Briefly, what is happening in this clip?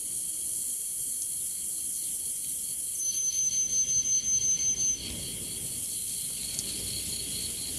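Insects calling in a steady chorus: high, rapidly pulsed trills over a constant hiss.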